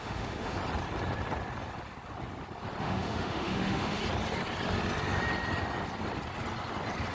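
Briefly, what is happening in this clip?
Riding a motorcycle through town traffic: steady wind noise on the microphone over the engine and the surrounding vehicles.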